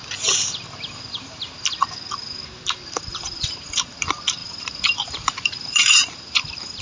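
Close-up mouth sounds of a man chewing raw onion slices and herbs: many short wet clicks and smacks, with a louder crunch about five and a half seconds in.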